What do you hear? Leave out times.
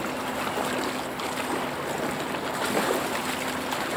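Small lake waves lapping and splashing: a steady wash of water broken by frequent little irregular slaps.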